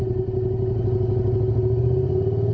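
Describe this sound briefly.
Yamaha MT-07's parallel-twin engine running stationary, first through the stock exhaust with a couple of quick throttle blips and one slower rev up and down.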